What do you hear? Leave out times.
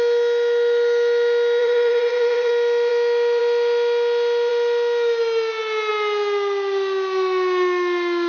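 Fire station alarm siren of a volunteer fire brigade wailing loudly on one steady tone.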